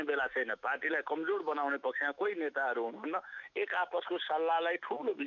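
Speech only: continuous talking with no other sound.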